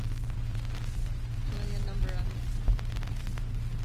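Surface noise of a 1948 Audiodisc acetate home-recording disc on playback: steady hiss and scattered crackles over a low hum. A brief voice-like sound comes about two seconds in.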